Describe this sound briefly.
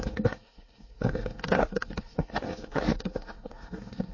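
A live radio stream playing from a computer's speakers and picked up in the room, a broadcast voice in short bursts.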